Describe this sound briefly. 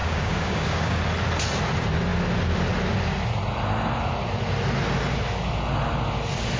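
New York City buses and street traffic passing.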